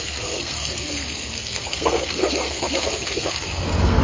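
Swimming-pool water lapping and splashing as people move about in it. Near the end it gives way to a louder, low rumble of road traffic.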